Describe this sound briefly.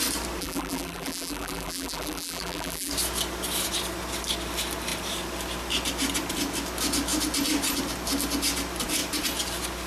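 Abrasive cloth strip worked shoeshine-style around a steel gun barrel: quick, uneven rubbing strokes one after another, cleaning up the metal around freshly soldered tenons.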